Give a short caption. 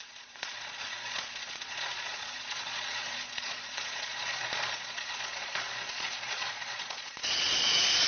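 Electric arc welding on a steel motor mount: a steady crackling sizzle laid down in three long beads.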